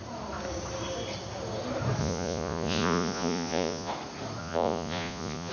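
Crickets trilling, a steady high-pitched tone that runs on unchanged, with a brief low murmur of voices about three seconds in.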